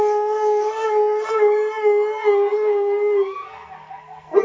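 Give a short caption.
Husky howling.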